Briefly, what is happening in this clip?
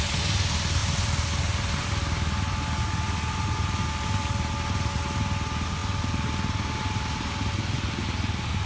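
Tractor engine running steadily under load, driving a ditch sludge sprayer that pumps mud out of the ditch and throws it across the field. A low rumble with a thin steady whine on top.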